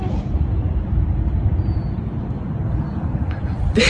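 Low steady outdoor rumble, with a brief loud call about four seconds in.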